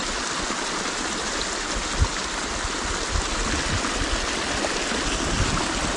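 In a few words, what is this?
stream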